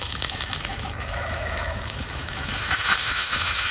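Burger patties sizzling on a hot cast iron pan, with a scatter of small crackles and pops. About two and a half seconds in the sizzle suddenly gets much louder and hissier.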